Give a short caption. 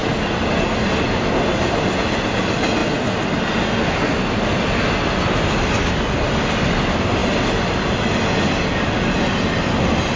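CSX double-stack intermodal freight train's container cars rolling past: a steady, loud rumble and clatter of steel wheels on the rails.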